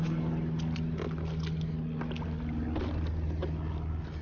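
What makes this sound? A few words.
engine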